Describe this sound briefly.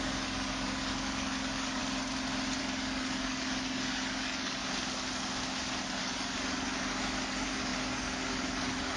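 Diesel engine of a rail ballast regulator running steadily while its plow drags and shoves crushed-stone ballast along the track, a constant gritty hiss and rattle of stones over the engine drone.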